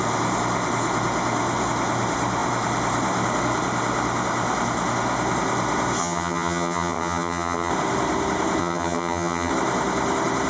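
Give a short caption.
Engine running steadily with a constant hum, hauling the tarabita cable car along its cable, over a steady rushing noise.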